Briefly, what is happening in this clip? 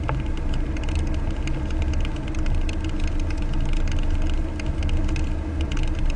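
Car cabin noise heard from a dashcam as the car drives slowly: a steady low rumble of tyres and engine, with scattered sharp clicks and rattles.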